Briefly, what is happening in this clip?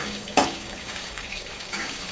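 Paneer cubes frying in oil in a metal wok, a steady sizzle, with a metal spatula clinking and scraping against the pan as they are turned and lifted out.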